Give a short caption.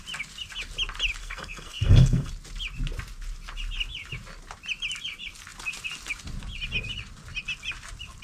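A flock of 10-day-old broiler chicks peeping continuously, many short high chirps overlapping. A few dull thumps stand out.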